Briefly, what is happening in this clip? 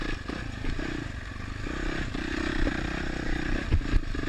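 Dirt bike engine running under way, its note rising and falling with the throttle, with frequent knocks and rattles as the bike goes over rough, rutted ground.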